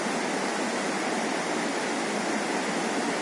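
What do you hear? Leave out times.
Steady rushing of running water, even and unbroken.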